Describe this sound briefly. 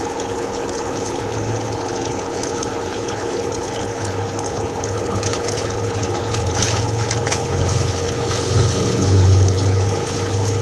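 Breaded cheese stick deep-frying in a pot of hot oil: steady sizzling and bubbling with scattered sharp crackles and pops.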